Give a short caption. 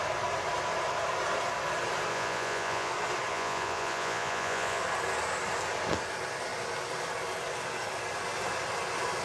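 A machine or engine running steadily close by: a loud, unchanging hum that starts abruptly and never changes pitch.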